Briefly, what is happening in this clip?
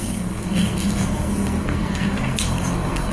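Eating sounds: soft wet squishes and smacks as rice and curry are mixed by hand on a steel plate and chewed.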